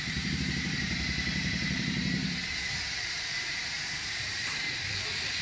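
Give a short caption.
Pressure washer with a foam cannon spraying snow foam onto a car.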